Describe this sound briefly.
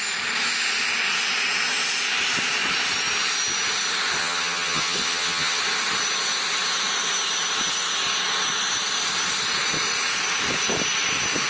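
Aérospatiale SA.318C Alouette II's Turbomeca Astazou turboshaft running on the ground during start-up.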